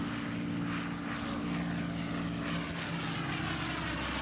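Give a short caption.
Hawker Hurricane fighters' Rolls-Royce Merlin V12 engines running as the aircraft fly past.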